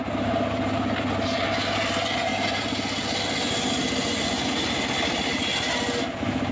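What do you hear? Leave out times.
Homemade table circular saw running with a steady drone, its blade cutting teak boards lengthwise. Two long cuts add a loud, hissing whine over the drone.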